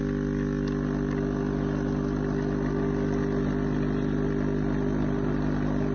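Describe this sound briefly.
Solis espresso machine's pump humming steadily while it pulls a shot at about 8 bar of brew pressure.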